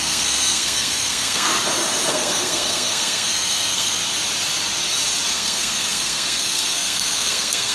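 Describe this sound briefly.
Steady hissing machinery noise of a pipe seam-welding line.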